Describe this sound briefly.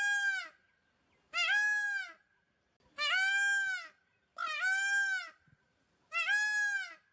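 Male Indian peafowl (peacock) calling.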